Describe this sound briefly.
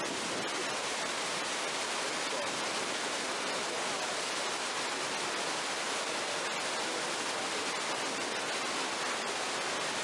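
Iguazú Falls in flood.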